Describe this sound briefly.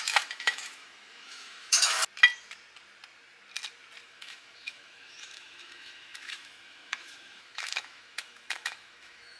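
Eggs frying in hot oil in a small pan, sizzling loudly.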